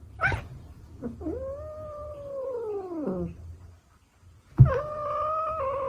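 Ragdoll cat giving angry warning yowls. A sharp sound comes about half a second in, then two long, drawn-out yowls: the first rises and then falls in pitch, and the second starts suddenly near the end.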